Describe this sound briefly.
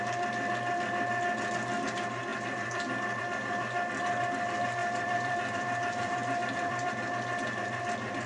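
Electric tomato-straining machine's motor running with a steady whine as boiled tomato pulp is forced through it and comes out as liquid sauce.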